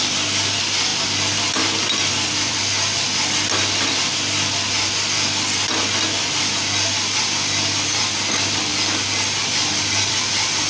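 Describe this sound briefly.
Drum coffee roaster running: a steady hum of the machine with the hiss of beans tumbling in the drum. A handful of sharp clicks ring out at irregular moments.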